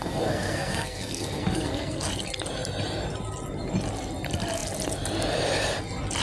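Soft, wet squishing and small clicks of cooked rice being mixed with curry gravy by hand on a glass plate.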